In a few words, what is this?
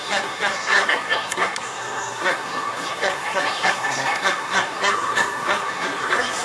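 waterfowl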